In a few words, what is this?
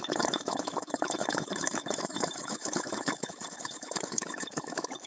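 dab rig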